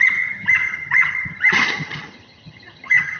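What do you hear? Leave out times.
A dog barking repeatedly in short, high-pitched barks.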